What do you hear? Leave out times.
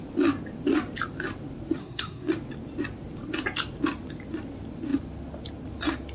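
Person chewing crunchy food close to the microphone.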